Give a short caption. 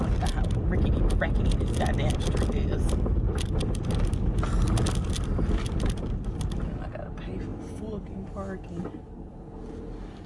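Car cabin noise while driving: a strong low rumble with scattered knocks and rattles.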